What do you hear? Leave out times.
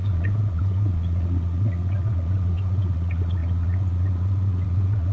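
Water bubbling and trickling in an air-driven K1 micro moving bed aquarium filter, with scattered small drips and pops over a steady low hum.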